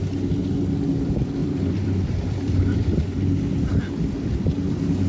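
Kubota DC-70 Plus combine harvester's diesel engine running steadily under load while it cuts rice, a low, even drone.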